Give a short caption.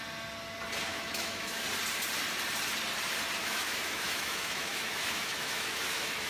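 Fully automatic horizontal hydraulic baler for waste paper and cartons running: a steady mechanical drone with hiss.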